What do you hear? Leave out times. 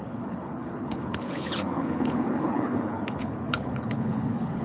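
Metal tools clicking and scraping on a cylinder head as valve springs are pressed down and the valve keepers fitted, with several sharper metallic clicks, over a steady low background hum.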